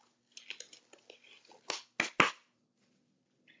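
Gloved hands rustling and handling things, with a patter of light clicks about half a second in, then three sharp clicks close together about two seconds in.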